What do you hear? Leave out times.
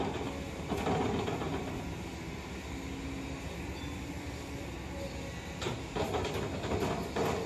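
Kobelco hydraulic crawler excavator's diesel engine running steadily while it digs.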